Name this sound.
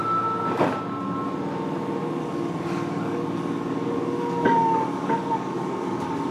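subway train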